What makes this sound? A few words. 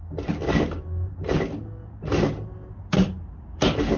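sewing machine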